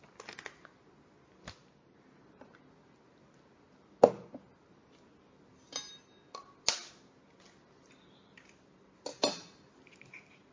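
Scattered sharp knocks and clinks of kitchen items against a steel pan, the loudest about three and a half seconds in. Near the end come two quick knocks as an egg is cracked on the pan's rim.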